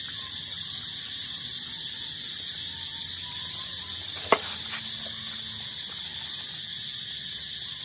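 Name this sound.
puppy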